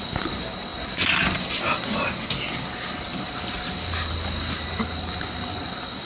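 Steady high chirring of night insects, with a short loud rush of noise about one and a half seconds in and a few small clicks.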